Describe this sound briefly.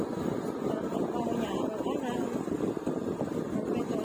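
Indistinct talking over the steady running and road noise of a moving vehicle.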